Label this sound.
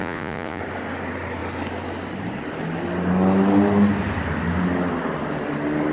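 traffic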